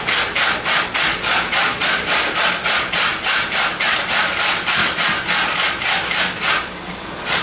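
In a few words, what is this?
rubbing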